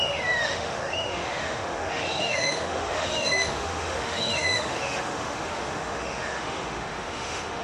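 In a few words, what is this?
cockatoo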